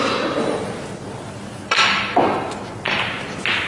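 Short knocks and clicks in a quiet, echoing hall: two sharp clicks about half a second apart near the middle, and a few softer knocks, each dying away briefly.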